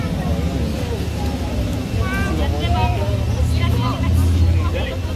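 Indistinct voices of people talking around the touch pool, over a steady low rumble.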